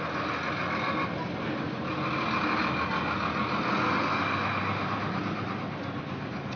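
Steady noise of passing road traffic, one vehicle swelling louder around the middle and then easing off.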